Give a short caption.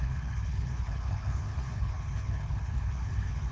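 Steady low rumble and rush of the artificial wave ride: a sheet of water driven by pumps pouring continuously over the surf slope.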